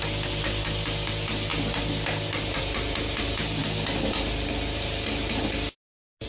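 A metal ladle stirring a bubbling tomato masala in a large metal pot. The ladle knocks against the pot about four times a second over a steady low hum. The sound cuts out briefly about six seconds in.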